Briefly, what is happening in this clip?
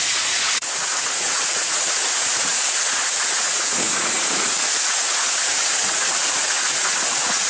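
Steady, loud hiss of sled runners sliding over snow while two dogs pull.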